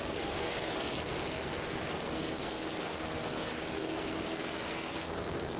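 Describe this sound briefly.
Single-cylinder 1.20-size nitro glow engine of an RC sport plane running at high throttle, heard close up from behind the engine. Its note is loud and steady, with small shifts in pitch as the plane manoeuvres.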